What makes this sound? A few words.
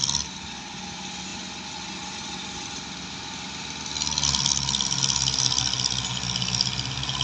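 tractor engine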